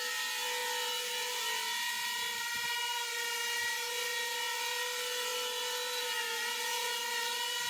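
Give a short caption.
Small coaxial copter's stacked rotors and electric motors whining steadily in hover, the pitch holding nearly constant with only slight wavering.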